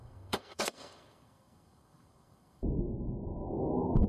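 Crossbow shot with a broadhead bolt: two sharp cracks about a third of a second apart. About two and a half seconds in, a deep, muffled, slowed-down rush begins, with a loud thud near the end as the bolt strikes the chainsaw chaps in slow-motion playback.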